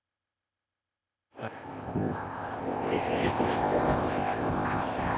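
Dead silence for almost two seconds, cutting in abruptly to the steady road and engine noise of a moving car.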